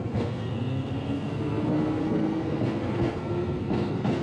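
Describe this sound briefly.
JR West 213 series electric train pulling away and accelerating.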